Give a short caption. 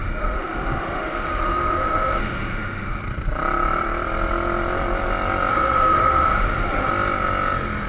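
Dirt bike engine running at varying throttle over a steady low rumble, its pitch wavering up and down.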